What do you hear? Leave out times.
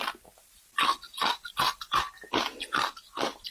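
Close-miked chewing of shaved ice in passion fruit syrup.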